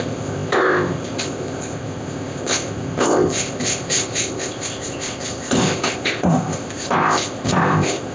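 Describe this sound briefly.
Heavy knife chopping through a fish and knocking on a wooden cutting board: sharp knocks at uneven intervals.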